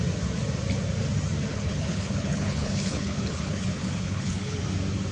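A steady low rumble under an even hiss, with a few faint ticks.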